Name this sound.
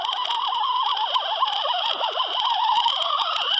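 underwater noise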